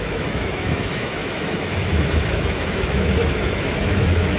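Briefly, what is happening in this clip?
Lynton & Lynmouth Cliff Railway's water-balanced funicular car climbing away up the track: a steady rumble of cable and wheels on the rails.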